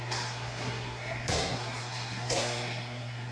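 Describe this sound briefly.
Inline hockey play: several sharp, echoing clacks of sticks and puck.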